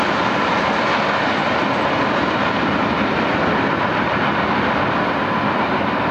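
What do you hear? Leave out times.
Freight train's boxcars rolling past on a curve: steady rumble of wheels on rail.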